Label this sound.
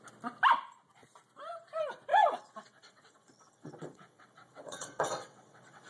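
dog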